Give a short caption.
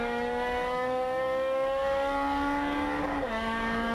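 2008 Honda Civic Si race car's four-cylinder engine heard from inside the cabin at full throttle, its revs climbing slowly.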